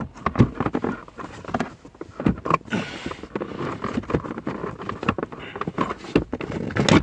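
Hands pulling loose the plastic trim panel around the glovebox of a Citroën C4 Picasso: scattered clicks, knocks and rustles of plastic. The loudest knocks come about two seconds in and near the end.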